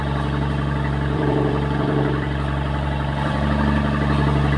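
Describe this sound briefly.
The boat's engine drones steadily, heard from on board among the passengers.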